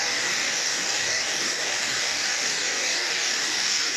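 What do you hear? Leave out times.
Steady hiss of escaping steam from the ex-LBSCR E4 class 0-6-2 tank engine B473 standing at the platform.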